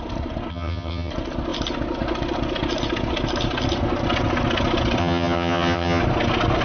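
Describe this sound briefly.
Class 26 diesel locomotive 26007, with its six-cylinder Sulzer engine, approaching and growing steadily louder.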